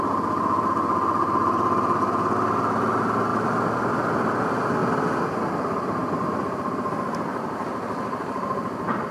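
Honda Africa Twin motorcycle running steadily as it is ridden at low speed, a constant engine hum with a faint high tone that fades partway through.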